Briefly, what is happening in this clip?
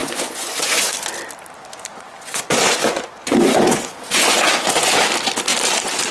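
Clear plastic bags crinkling and rustling in irregular bursts as stacks of sport stacking cups are unwrapped and handled, with a few short lulls.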